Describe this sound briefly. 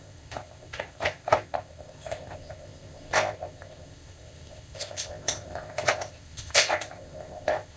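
Plastic ball rolling around the track of a yellow tiered cat ball tower, with a rumbling roll and many irregular clicks and rattles as kittens bat it and it knocks against the plastic.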